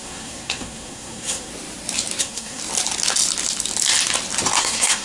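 The foil wrapper of a Bowman Chrome baseball card pack being torn open by hand and crinkled. A few faint clicks at first, then dense crackling that grows louder toward the end.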